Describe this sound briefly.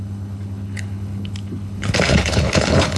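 A steady low electrical hum with faint scattered clicks.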